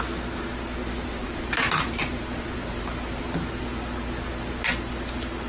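Chopsticks stirring food in a hot pot and knocking against it: a quick rattle of clicks about one and a half seconds in and a single sharp click about four and a half seconds in, over a faint steady hum.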